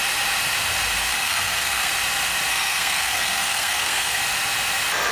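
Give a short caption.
Electric nail drill with a ball-shaped bit grinding down a thickened fungal toenail: a steady high whine over hiss.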